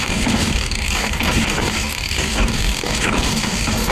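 Giant XTC mountain bike rolling down a rough dirt trail, with continuous rattling and clicking from the bike and a low rumble from the tyres on the ground.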